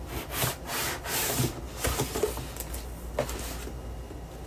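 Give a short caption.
Cardboard laptop box and its packaging being handled and opened: irregular taps, clicks and scrapes from the flaps and cardboard inserts, with brief rustling of plastic wrap.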